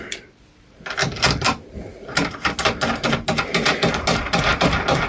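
A quick run of small metal clicks, starting about a second in and growing denser, as a knurled hollow-point pin is fitted and threaded into the die of a Corbin swage press.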